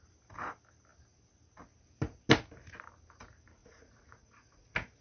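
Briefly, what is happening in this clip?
Naphthalene mothballs cracking and crunching as they are crushed into powder under the base of a glass bottle on a tabletop.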